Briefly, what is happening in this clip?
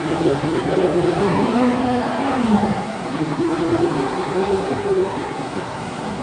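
A motor vehicle passing by: its engine tone slowly rises and grows louder.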